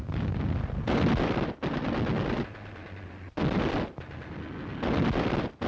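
Anti-aircraft guns firing at night in a series of heavy, booming shots about one to two seconds apart, each trailing off briefly.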